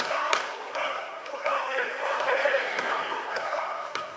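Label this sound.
basketball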